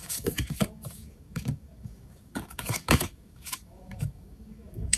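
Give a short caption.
Tarot cards being dealt and laid down on a tabletop one after another: an irregular run of light snaps and taps, with short sliding swishes of card over card and table.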